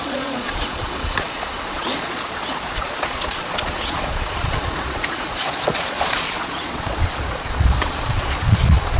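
An insect trilling steadily in a high, thin tone, broken by short gaps about every second and a half. Scattered light clicks and a few low thumps late on come from the outdoor surroundings.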